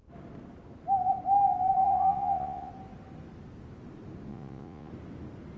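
An owl hooting: one long, steady hoot lasting about two seconds, over a faint background hiss.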